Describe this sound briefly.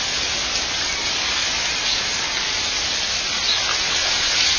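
A steady, even hiss like running water, with scattered faint short high chirps.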